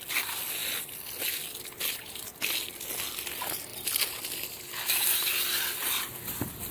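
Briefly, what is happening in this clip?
Garden hose spraying water while a German shepherd bites and plays at it.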